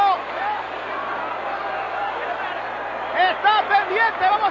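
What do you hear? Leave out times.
Wrestling crowd at ringside: a steady background of crowd noise.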